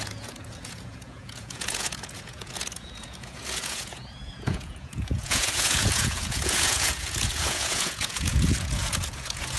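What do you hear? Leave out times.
Tissue paper crumpling and rustling as hands dig through a shoebox, coming and going in irregular bursts.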